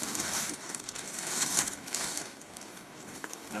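Large black plastic garbage bag rustling and crinkling as it is handled, loudest in the first two seconds and quieter afterwards.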